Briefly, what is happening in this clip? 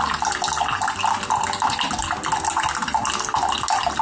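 Keurig K-Slim single-serve brewer dispensing coffee: a steady stream of hot coffee pouring from the spout into a ceramic mug as an 8-ounce cup brews.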